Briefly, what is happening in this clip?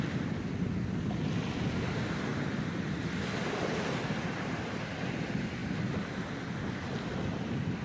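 Small sea waves breaking and washing up the sand at the water's edge.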